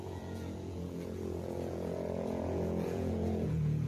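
Engine of a passing motor vehicle, getting steadily louder as it approaches, its pitch changing near the end.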